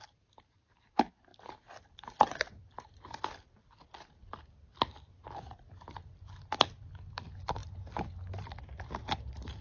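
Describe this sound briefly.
Shepherd-mix puppy gnawing on a chew bone: irregular sharp crunches and bites with wet chewing between them.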